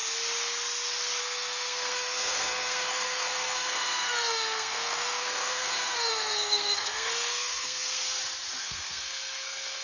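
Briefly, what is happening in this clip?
Dremel rotary tool with a cut-off disc spinning up to a high steady whine, its pitch dipping a few times under load as the disc cuts through the plastic latch tab of a type 2 charging plug.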